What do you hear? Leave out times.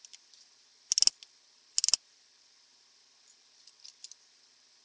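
Small steel push-drill bits and parts of a Millers Falls push drill clinking against a stone benchtop as the drill is taken apart and its bits are set down.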